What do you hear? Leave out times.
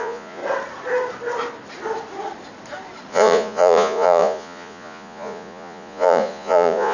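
Dog barking.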